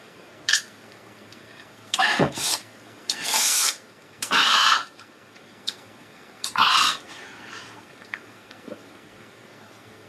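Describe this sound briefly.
A man eating and drinking noisily: a series of about seven short, sharp mouth noises such as slurps, gulps and exhales, with quiet between them.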